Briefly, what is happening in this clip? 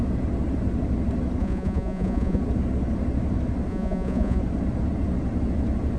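2020 Mercedes-Benz GLB 250's turbocharged 2.0-litre four-cylinder idling in Park, heard from inside the cabin as a steady low hum.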